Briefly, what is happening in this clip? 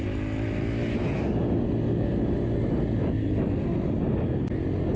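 Dirt bike engine running hard under load, its pitch rising and falling a few times as the throttle is worked over rough ground.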